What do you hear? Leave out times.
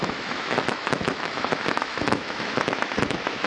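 Aerial fireworks display.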